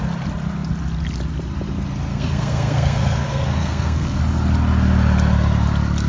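A motor engine runs with a steady low hum that grows louder through the middle and eases off near the end. Muddy water splashes as a bucket is bailed.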